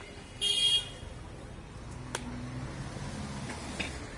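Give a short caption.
Outdoor street background with traffic.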